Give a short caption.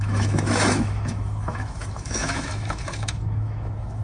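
A shovel scraping and tossing loose dirt, with scattered clanks and scrapes against a metal wheelbarrow, over a faint low steady hum.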